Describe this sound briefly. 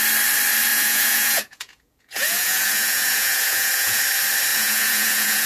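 Cordless drill running in three goes, spinning a brass carburettor float needle against its brass seat with valve grinding paste to lap the two together.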